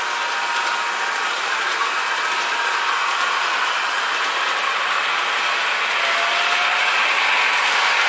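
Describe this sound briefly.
HO-scale model trains running on the track: a steady rolling rattle of small wheels on rails and running gear, mixed with train sounds played by the ESU LokSound 5 sound decoders through the models' small speakers.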